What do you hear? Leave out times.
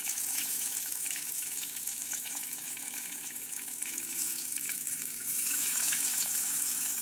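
Dried fish sizzling in hot cooking oil in a pan.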